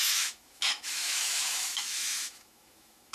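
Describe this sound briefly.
A hand screwdriver turns the CPU cooler's mounting screws, giving small scattered clicks and ticks of metal on metal.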